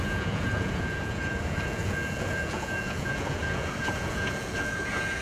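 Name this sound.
level crossing bell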